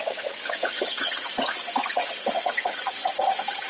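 Liquid poured from a plastic bottle into a plastic film developing tank, a stream splashing into the filling tank with many short, bubbly plinks, over the steady splash of a running kitchen faucet.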